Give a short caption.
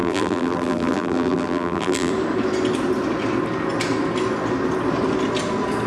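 Polyethylene pipe coiler running, its servo-driven reel turning.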